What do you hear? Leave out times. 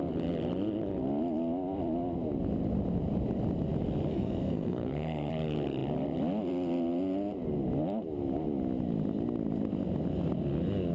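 Onboard sound of a 250cc four-stroke motocross bike engine racing on a dirt track.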